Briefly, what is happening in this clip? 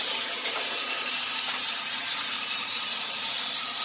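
Wood-Mizer LT15 band sawmill cutting along a squared timber cant: a steady, unbroken hiss of the band blade through the wood, with the mill's motor humming beneath it.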